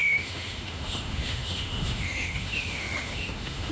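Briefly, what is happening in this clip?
Birds calling.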